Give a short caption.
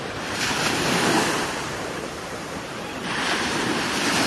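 Sea waves breaking on the shore.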